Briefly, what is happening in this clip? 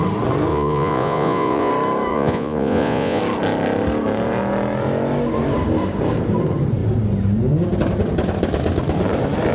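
Ford Mustang spinning donuts: its engine revving up and down over and over while the rear tires spin and screech on the pavement.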